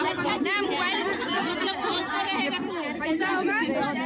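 Many people talking at once: loud, overlapping chatter of a crowd of voices.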